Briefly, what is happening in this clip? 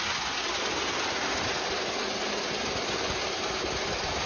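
Small petrol engine driving a grain auger, running steadily, while canola seed pours from a truck bin's outlet into the auger hopper with a steady hiss.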